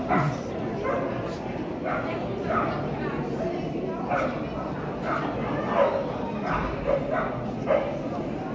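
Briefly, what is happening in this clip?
Dogs barking repeatedly in short, sharp yaps over the chatter of a crowded hall.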